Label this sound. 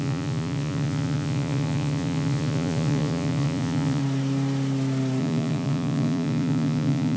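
car engine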